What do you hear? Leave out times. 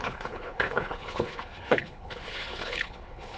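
Unboxing handling noise: the plastic stand parts knock and clatter against the molded-pulp packing tray in several sharp taps.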